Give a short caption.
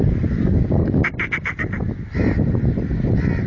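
Caged francolin (titar) calling over and over in short high notes.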